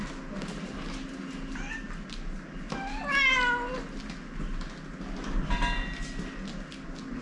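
Domestic cats meowing for their food before a meal: one long, clear meow about three seconds in, rising then falling, with fainter, shorter meows around two and six seconds in, over light ticks and taps.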